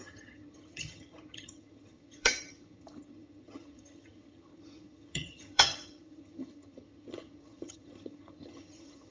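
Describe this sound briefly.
Close-up eating sounds: chewing a mouthful of rice and vegetable curry, with scattered sharp clicks and scrapes of a metal fork and spoon against a glass bowl. A faint steady hum runs underneath.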